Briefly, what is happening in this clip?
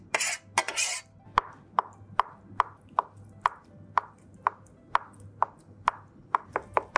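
A stainless steel tray clattering and knocking against a cutting board as the jelly is turned out of it.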